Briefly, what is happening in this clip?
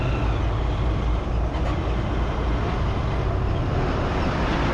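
Steady road noise heard while riding through city traffic: a vehicle engine hum under a heavy low wind rumble on the microphone.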